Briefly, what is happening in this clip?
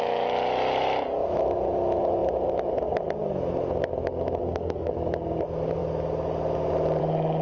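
2008 Ford Mustang GT's 4.6-litre V8 exhaust through newly fitted GT500KR/FR500S mufflers, heard close at the tailpipe while driving.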